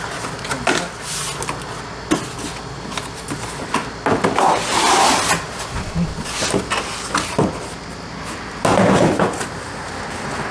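Cardboard box and its packing being handled as a new AC condenser is unpacked: scattered knocks, with two longer rough scraping rustles, one around the middle and one near the end.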